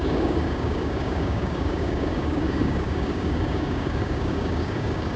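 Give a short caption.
Steady low outdoor background rumble with no distinct event.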